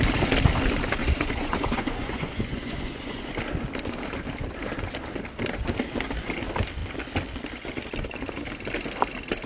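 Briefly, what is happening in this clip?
Mountain bike ridden down a dirt trail: tyres running over dirt and rock, with the chain and frame rattling over the bumps.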